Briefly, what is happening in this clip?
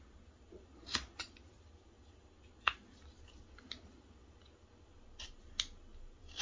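Small carving knife paring thin cuts from a wooden doll blank, narrowing the face: a scattering of short, sharp snicks as each slice parts from the wood.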